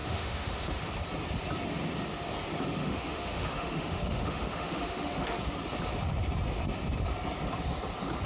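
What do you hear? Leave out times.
Passenger coaches rolling past on the track, their wheels clicking over the rail joints with some squeal, and steam hissing.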